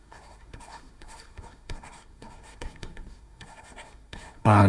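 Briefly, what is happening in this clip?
Pen writing by hand: faint, quick scratchy strokes with brief pauses between letters.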